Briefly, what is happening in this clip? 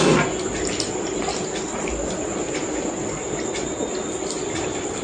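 Wet, squishy sounds of syrup-soaked rasgullas being picked up, bitten and chewed, with scattered small clicks and taps.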